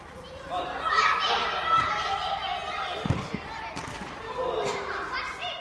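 Children's voices echoing in a large indoor hall, with several dull thumps of a football being kicked, the loudest about three seconds in.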